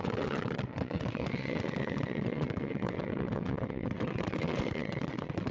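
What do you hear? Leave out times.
Large aerial fireworks display.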